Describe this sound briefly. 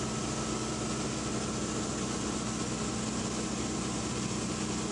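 Steady drone of a Dornier Do 27's piston engine and propeller, heard from inside the cabin in flight.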